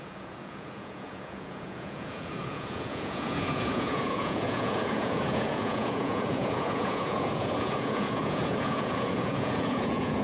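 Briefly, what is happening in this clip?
NS VIRM double-deck electric intercity train passing through the station at speed.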